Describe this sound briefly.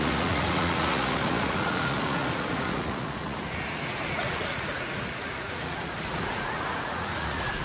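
Steady low rumble of a moving vehicle.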